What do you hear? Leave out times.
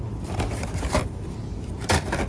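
Cardboard-and-plastic blister packs of die-cast toy cars being shuffled through by hand: many irregular clacks, knocks and scrapes of packaging. Under them run a steady low hum and background voices.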